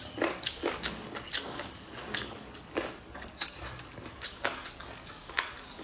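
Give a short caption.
A person chewing boneless chicken feet with the tendons left on, close to the microphone: a steady run of wet, irregular smacks and sharp clicks.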